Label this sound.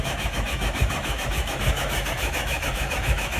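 sandpaper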